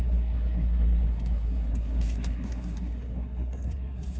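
Low motor-vehicle engine rumble, loudest about a second in and then fading, heard from inside a parked car. A few faint clicks near the end.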